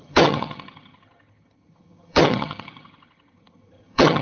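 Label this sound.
rifle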